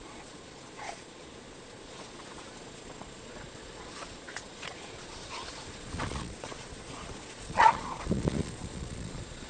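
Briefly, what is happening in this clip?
Two dogs, a Shetland sheepdog and an Australian cattle dog, play-fighting. It is mostly quiet with faint hiss.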